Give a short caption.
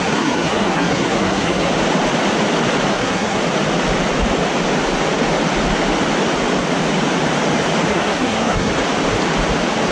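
Steady rush of a rocky mountain trout stream running fast over a riffle.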